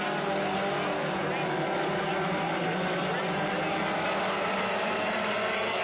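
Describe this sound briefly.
A pack of WISSOTA Mod Four race cars' four-cylinder engines running hard together, a steady loud drone of several engines whose pitches rise and fall as the cars accelerate and lift.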